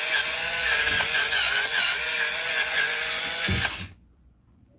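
Electric pepper mill grinding black pepper: a small motor's steady whir with gritty grinding. It stops suddenly about four seconds in.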